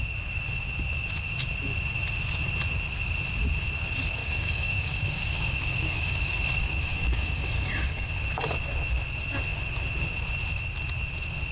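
Steady high-pitched insect drone, with a low rumble underneath and a single sharp click about eight and a half seconds in.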